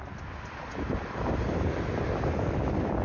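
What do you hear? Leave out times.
Wind buffeting the microphone in uneven gusts, over the sound of passing road traffic.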